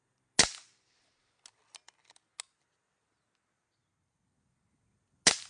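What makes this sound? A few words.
air rifle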